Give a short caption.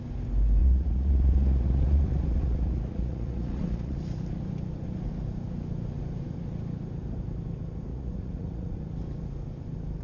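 Vehicle driving slowly along a rutted dirt track: a steady low engine and tyre rumble picked up by a camera mounted outside the vehicle.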